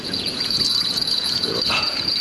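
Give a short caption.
Insects trilling in a steady, high-pitched chorus.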